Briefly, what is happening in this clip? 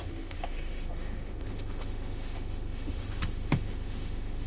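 Citroën Jumper van's diesel engine idling steadily, heard from inside the cab as a low, even hum, with a couple of light clicks from the cab.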